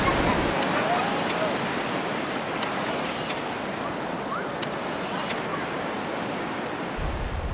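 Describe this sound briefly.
Ocean surf breaking and washing up on a sandy beach, with wind rumbling on the microphone.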